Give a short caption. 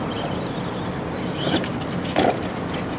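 Battery-powered R/C monster truck driving over the freestyle ramps.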